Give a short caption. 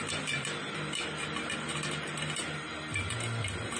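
Popcorn kernels popping in hot oil in a pan under a glass lid: many sharp, irregular pops in quick succession.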